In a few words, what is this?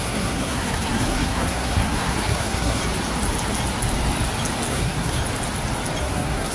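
wind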